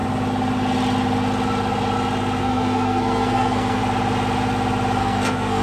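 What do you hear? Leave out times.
Heavy diesel engine of an 8x8 trial truck working steadily under load as it wades through deep muddy water.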